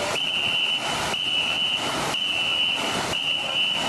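Many paddles striking the water together about once a second as a large crew of ngo boat rowers strokes in unison. Between the strokes a high whistle tone sounds at one steady pitch, breaking off on each stroke and keeping the rowing rhythm.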